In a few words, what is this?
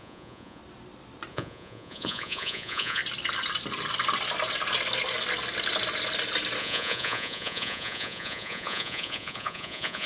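water pouring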